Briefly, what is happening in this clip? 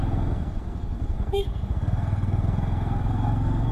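Bajaj Avenger 220 DTSI's single-cylinder engine running steadily under way in town traffic.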